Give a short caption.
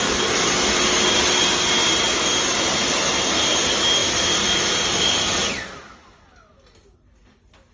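Handheld leaf blower running.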